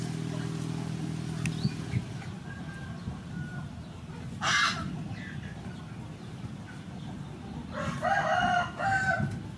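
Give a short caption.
Chickens calling.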